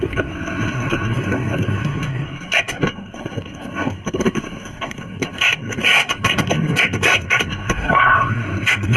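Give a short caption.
Packing noises: clear plastic bags crinkling and cardboard boxes being folded and handled, heard as clusters of sharp crackles and taps.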